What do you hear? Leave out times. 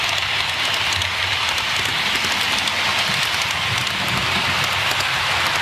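Model BR blue Class 43 HST set running fast past on the layout: a steady rushing rattle of its wheels on the track and its motor.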